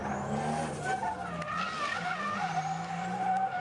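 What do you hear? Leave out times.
Nissan Silvia drift car in a sustained slide. The engine is held high, its pitch rising and falling with the throttle, and the tyres squeal as they spin.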